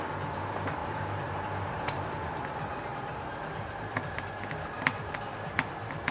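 Light, sharp clicks and ticks from a soldering iron tip and fingers working on a small printed circuit board, a few scattered at first and closer together in the second half, over a faint steady hum.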